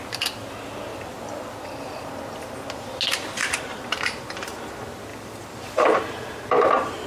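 Small clicks and taps of little glass essential-oil bottles and their caps being handled, in an otherwise quiet room, with two short louder sounds about five and a half and six and a half seconds in.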